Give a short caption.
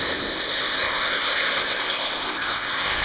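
Engines of paddle-tired sand-drag three-wheelers revving unevenly, their pitch rising and falling.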